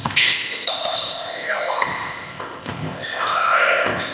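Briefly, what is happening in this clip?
A basketball bouncing on a hardwood gym floor during play, in short sharp knocks, with people's voices calling out across the gym.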